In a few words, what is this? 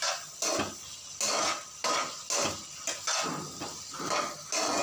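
spatula in pan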